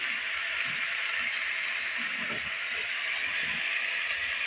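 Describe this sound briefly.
Shredded cabbage and tomato sizzling in a metal pot, with a wooden spoon knocking and scraping against the pot as it is stirred.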